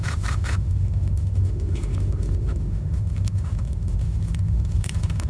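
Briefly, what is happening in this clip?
Black mink chewing and biting into a valley garter snake: irregular crunching clicks and scrapes throughout, over a steady low rumble.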